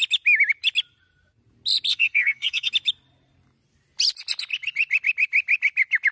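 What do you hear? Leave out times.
White-rumped shama singing in bursts of rapid, varied phrases with short silent pauses between them. The last phrase is a long, fast string of notes that slowly falls in pitch.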